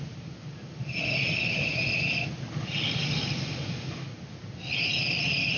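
Three faint, slow sniffs through the nose, each about a second and a half long with short gaps between, as a man noses a glass of whisky.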